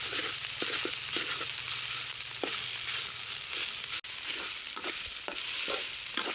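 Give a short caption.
Chopped chili and aromatics sizzling in oil in a steel wok while a metal spatula stirs and scrapes them, with the spatula clicking against the wok now and then.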